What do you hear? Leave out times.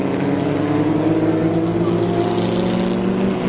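Several FJ1600 formula cars accelerating hard past the trackside, their Subaru flat-four engines overlapping, each pitch climbing as the cars pull through the gears.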